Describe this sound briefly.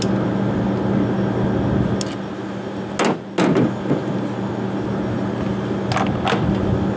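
Cordless drill/driver running in about five short bursts, backing out fasteners on the engine, with small sharp clicks in between.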